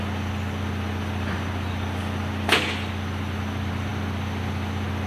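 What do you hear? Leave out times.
Battle Motors LET2 garbage truck with a McNeilus rear-loader body running steadily at a standstill, a constant low hum.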